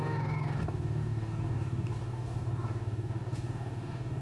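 A monkey's drawn-out, high, slightly falling cry, ending about a second in, over a steady low mechanical hum.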